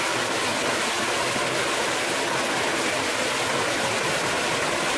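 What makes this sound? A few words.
stream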